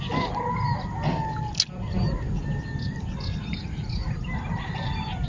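A rooster crowing once, a drawn-out call that falls at the end, over small birds chirping here and there and a steady low rumble. One sharp click about one and a half seconds in.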